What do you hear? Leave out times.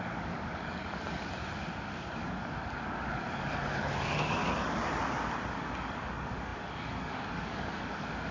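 Road traffic on a wet street: cars and a city bus passing one after another, their tyres hissing on the wet asphalt. Several passes swell up and fade away over a constant background rush.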